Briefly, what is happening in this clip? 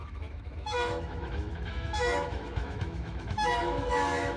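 Air horn of an approaching GP38 diesel locomotive sounding three blasts, the last one the longest, over the steady rumble of the diesel engines.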